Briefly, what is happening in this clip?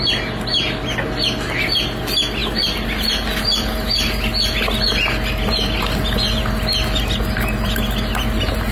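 A crowd of ducklings and goslings peeping continuously, many short high calls overlapping.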